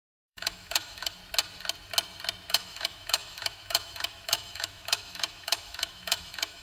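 Steady, rapid mechanical ticking, about four evenly spaced ticks a second, starting about half a second in.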